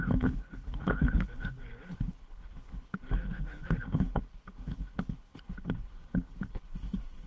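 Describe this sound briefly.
Irregular knocks and a low rumbling of handling noise from a camera carried along a rocky dirt trail, with faint voice-like sounds now and then.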